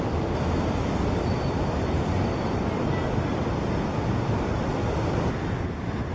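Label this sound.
surf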